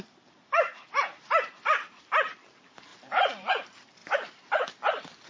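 A dog barking in quick, sharp, high barks while it plays with a big ball: about five in a row, a short pause, then about five more.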